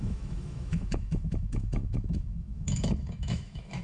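A quick run of small clicks and taps, then a short scratchy rustle and a few more clicks, as hand tools and parts are handled on a soldering workbench during a keyboard switch replacement. A steady low hum runs underneath.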